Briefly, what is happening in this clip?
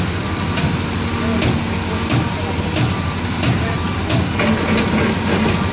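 Cat hydraulic excavator's diesel engine running steadily as the machine works its boom and bucket.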